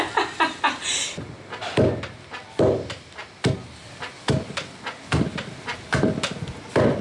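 Fufu being pounded with a wooden pestle in a wooden mortar: a steady run of dull, heavy thuds, a little over one a second, starting about one and a half seconds in.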